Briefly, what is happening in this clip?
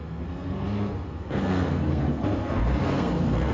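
Diesel semi-truck engines rumbling and revving up and down as tractor-trailers drive past at low speed.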